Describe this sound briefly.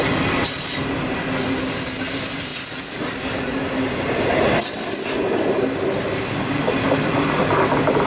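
Stainless-steel passenger carriages of a long train rolling past close by. The wheels and rails make steady noise with many clicks, and brief high-pitched wheel squeals come back again and again.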